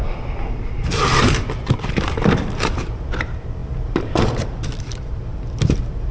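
Cardboard box being handled and rummaged through for parts: a burst of rustling about a second in, then several sharp knocks and scrapes.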